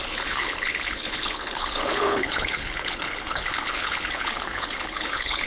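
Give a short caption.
Water poured in a steady stream from a plastic watering can into a tub of dry lime powder, covering the lime to make lime putty.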